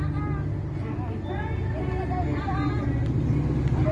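Several people talking at once over a steady low rumble of road traffic.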